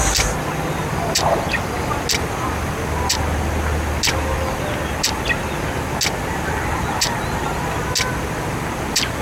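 Clock ticking faintly and evenly, about once a second, with near silence between the ticks.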